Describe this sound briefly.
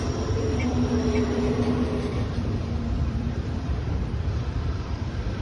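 Double-stack intermodal container cars of a freight train rolling past on the rails, a steady loud rumble of wheels on track.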